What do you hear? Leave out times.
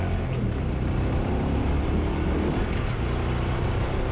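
Honda Super Cub C125's air-cooled single-cylinder four-stroke engine and exhaust heard while riding.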